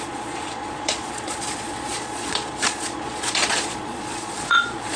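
Plastic packaging rustling and crinkling in irregular bursts as a billet fuel rail is unwrapped by hand, with one short sharp click near the end.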